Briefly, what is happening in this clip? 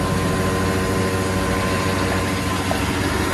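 Steady machine hum with several even tones at a truck fuel pump during diesel refuelling.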